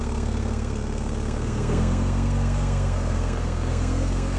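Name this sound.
outboard motor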